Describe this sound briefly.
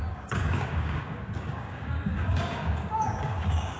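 Volleyballs being passed and hit, with irregular sharp slaps of balls on forearms and hands and thuds of balls bouncing on a hardwood gym floor, over the constant chatter of many players' voices echoing in a large gym.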